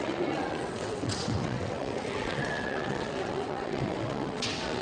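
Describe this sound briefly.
Indistinct murmur of many voices in a large hall, with a few scattered thumps and taps at irregular times.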